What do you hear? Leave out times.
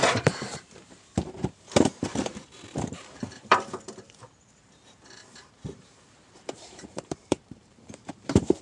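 Irregular metal clicks, clinks and knocks from the 2011 Chevy Tahoe's opened rear differential as its ring gear and carrier are turned and handled.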